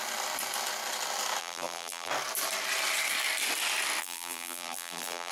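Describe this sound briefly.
A small toy motor runs with a steady whir as the K'Nex wheel turns.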